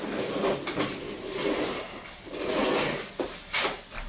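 Office chair being pulled out and sat in at a desk: a series of knocks and scrapes of furniture, with rubbing and handling noise in between and two sharp knocks near the end.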